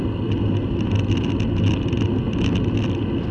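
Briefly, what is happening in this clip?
Steady wind noise over the microphone of a camera mounted on a road bike, with the rumble of tyres on tarmac and scattered light clicks and rattles.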